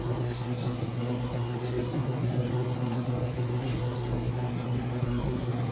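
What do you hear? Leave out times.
Dry-erase marker writing on a whiteboard: a string of short, scratchy strokes over a steady low room hum.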